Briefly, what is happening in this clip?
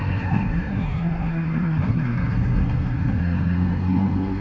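Mercedes-AMG GT4 race car's twin-turbo V8 heard from inside the cockpit at track speed.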